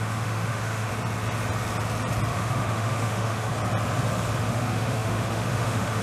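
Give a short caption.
John Deere tractor's diesel engine running steadily under load as it pulls a New Holland 640 round baler picking up hay.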